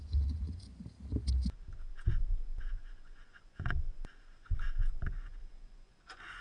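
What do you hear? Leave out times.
Hand tools working the bolts of a car's water pump pulley: irregular knocks, clicks and scraping of metal on metal.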